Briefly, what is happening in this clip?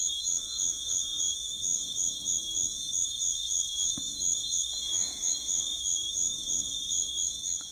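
Recorded chorus of tens of thousands of stridulating insects in the Congo rainforest, played back over loudspeakers.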